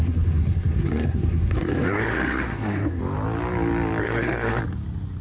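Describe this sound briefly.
Can-Am ATV engines revving hard as the quads plough through mud and water, the engine pitch climbing and dropping in repeated throttle blips.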